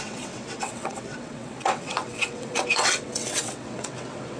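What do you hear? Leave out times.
Plastic and metal parts of a Swivel Sweeper being handled as its small electric motor is worked in its plastic housing: scattered clicks, taps and rubbing.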